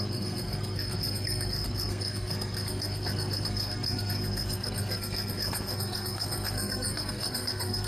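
Insects chirping steadily in a high, fast-pulsing trill, over a low steady hum.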